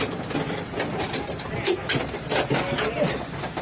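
Engine of a small passenger vehicle running, heard from inside its cabin, with scattered knocks and rattles.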